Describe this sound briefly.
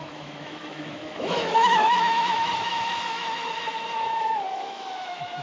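Traxxas M41 RC boat's 1450Kv brushless electric motor whining as it runs on the water.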